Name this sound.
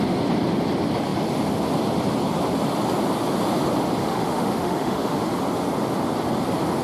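jet airliner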